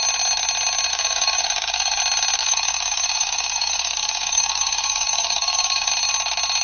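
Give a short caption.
Mechanical alarm clock bell ringing continuously, a high metallic ringing with no pauses.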